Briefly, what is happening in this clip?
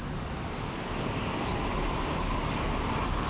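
Car driving with wind rushing over the roof-mounted camera's microphone and a low road rumble, growing steadily louder as the car picks up speed.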